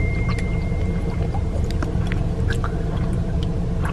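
A person gulping a drink straight from a plastic bottle, with faint swallowing clicks over a steady low hum inside a car.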